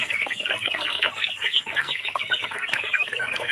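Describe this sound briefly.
A flock of Barred Plymouth Rock chicks and hens feeding together: many chicks peeping continuously, with hens clucking now and then.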